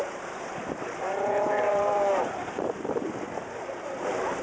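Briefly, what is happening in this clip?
Sea lion colony calling over the wash of the sea.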